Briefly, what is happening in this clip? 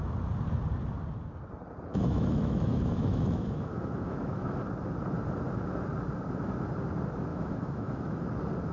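Speedboat running at speed over open sea: a steady, loud mix of engine, water rushing past the hull and wind buffeting the microphone.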